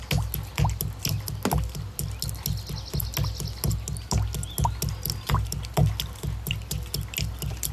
Soundscapes > Nature
Spring water drumming